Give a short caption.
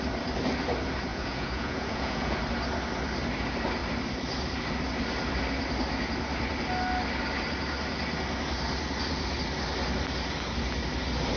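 Vande Bharat Express electric train heard from inside a passenger coach, running fast and accelerating from about 77 to 111 km/h, with a steady rumble and the clatter of wheels on rails.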